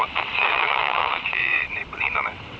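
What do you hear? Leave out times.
Handheld walkie-talkie receiving a voice transmission.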